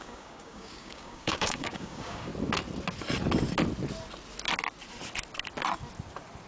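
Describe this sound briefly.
Cast-iron hand crank wheel and bracket of an antique Willcox & Gibbs sewing machine being handled and set down on tile.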